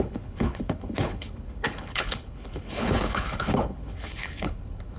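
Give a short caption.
Paper pages of a hardcover book being flipped and handled by a monkey's hands: a faint, irregular run of soft paper flicks and rustles.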